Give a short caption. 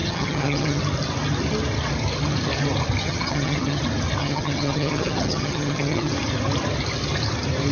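Water running and splashing steadily, with faint voices in the background.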